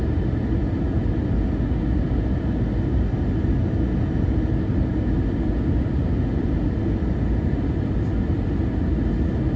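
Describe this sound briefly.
Cabin noise of an Airbus A321-200 on approach, heard inside the cabin from a seat over the wing: a steady low rumble of the engines and air rushing past the airframe, unchanging throughout.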